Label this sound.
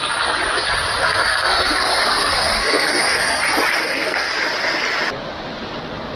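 falling water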